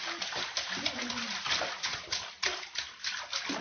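Bathwater splashing as a toddler slaps the surface with both hands: a quick, irregular run of splashes.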